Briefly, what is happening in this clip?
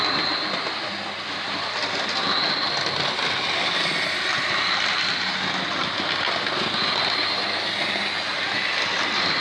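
Hornby OO-gauge Thomas the Tank Engine model locomotives running on the layout's track: a steady electric motor whine that swells and fades as they pass, with a few sharp clicks of wheels over rail joints.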